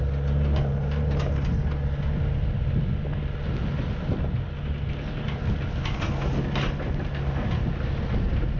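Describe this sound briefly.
Volvo ECR88 midi excavator's diesel engine running steadily while the boom, arm and bucket work, with scattered clanks and knocks from the machine.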